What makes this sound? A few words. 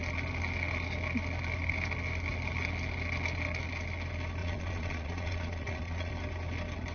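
rain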